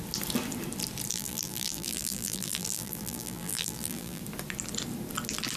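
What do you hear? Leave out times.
Close-miked eating of spaghetti in a thick, sticky cream sauce made heavier with melted mozzarella: wet mouth sounds of noodles being drawn in and chewed, heard as a dense run of small clicks and smacks.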